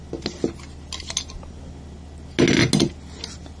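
An aluminium router-table corner jig being handled and set down on the router table plate: a few light clicks, then a short burst of metallic clattering about two and a half seconds in.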